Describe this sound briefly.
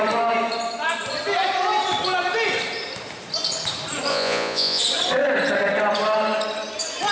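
Basketball game in a gym: many voices of players and spectators calling and shouting throughout, with a basketball bouncing on the court.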